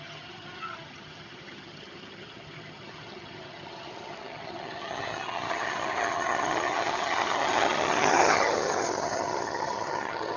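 Skateboard wheels rolling fast on asphalt, a rushing rumble that swells as the board approaches, is loudest near the end as it passes close by, then begins to fade.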